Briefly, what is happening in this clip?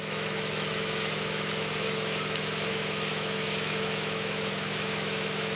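Butter and spiced halwa masala mixture sizzling and frying in a hot karahi, with a metal spoon now and then clinking and scraping against the pan. A steady low hum runs underneath.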